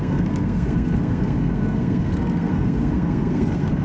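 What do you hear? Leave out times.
Cabin noise inside a Boeing 737-800 taxiing: the steady low rumble of its CFM56-7B engines at taxi power, with a faint steady whine above it and a few light clicks.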